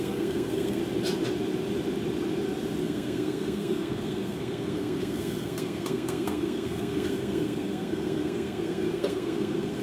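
Gas wok burner running with a steady, even noise under a wok of boiling water as napa cabbage hearts are blanched, with a few light clinks of a metal ladle against the wok.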